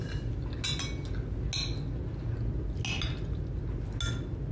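Metal serving spoon clinking and scraping against a large glass salad bowl and a small plate while salad is served: a handful of sharp clinks about a second apart.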